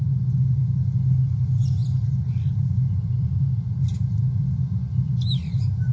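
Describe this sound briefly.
Steady low rumble, with a few faint, short high chirps over it.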